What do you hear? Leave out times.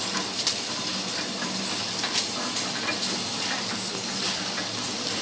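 Horizontal flow-wrapping (pillow-pack) machine running, wrapping cakes in film: a steady hissing mechanical noise over a low hum, with faint light clicks.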